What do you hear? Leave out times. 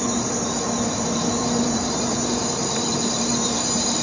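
N700A Shinkansen train slowing to a stop, its brakes giving a steady high-pitched squeal over a low hum.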